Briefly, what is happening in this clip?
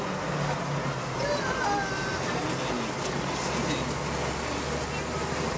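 Diesel engine of a 2014 Seagrave Marauder fire engine running steadily under way, heard from inside the cab along with road and tyre noise.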